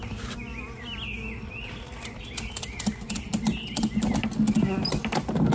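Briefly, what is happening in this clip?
Ratchet strap being cranked tight around a beehive.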